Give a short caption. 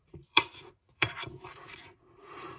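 Wooden spoon stirring and scooping soft scone pieces in a thick creamy topping in a ceramic bowl: wet squelching and scraping, with a few sharp knocks of the spoon against the bowl.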